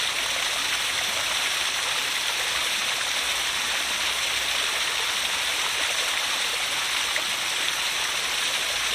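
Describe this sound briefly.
Small waterfall pouring in several streams over rocks into a pond: a steady, even splashing with no change.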